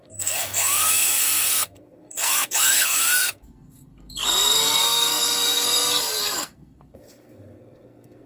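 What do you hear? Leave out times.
Cordless drill with a thin bit boring small holes through a carved wooden lure body. It comes in about eight short trigger pulls, the motor's whine rising as it spins up and dropping as it stops.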